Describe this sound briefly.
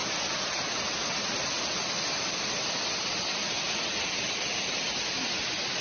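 Waterfall plunging into a pool, a steady, unbroken rush of falling water.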